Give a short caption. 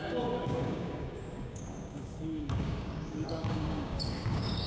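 Basketball bouncing on a hardwood gym floor, with sneakers squeaking in short high-pitched chirps and players' indistinct shouts, all echoing in a large hall.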